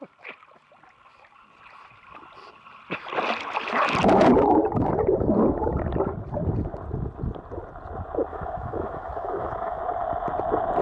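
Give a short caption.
Pool water splashing and gurgling as a Boston Terrier swims up close.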